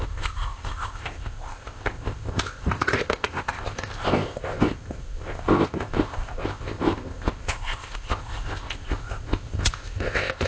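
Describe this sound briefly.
Coloured ice, frozen in a mould, being bitten and chewed: a continuous run of irregular crisp cracks and crunches, with a steady low hum underneath.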